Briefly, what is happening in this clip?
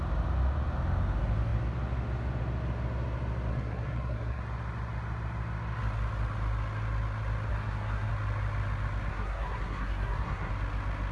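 HMT tractor's diesel engine running steadily at low speed, with an even low pulse.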